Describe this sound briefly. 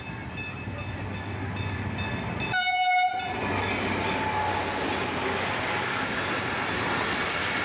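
Pakistan Railways passenger train running in along the platform.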